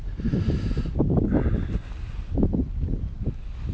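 Wind buffeting the camera microphone in a heavy, uneven rumble, with irregular soft thuds of footsteps through grass.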